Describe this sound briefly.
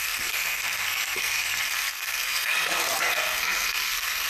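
Hot oil sizzling steadily in a kadhai as freshly washed red amaranth leaves are added on top of fried onion and garlic.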